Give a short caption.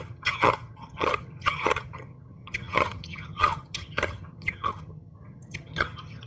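Ice coated in matcha green tea powder being bitten and chewed.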